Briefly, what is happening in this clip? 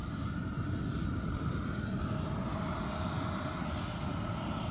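Propane wand torch burning full on into kindling.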